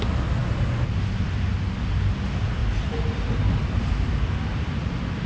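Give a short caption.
Steady low outdoor rumble of road traffic.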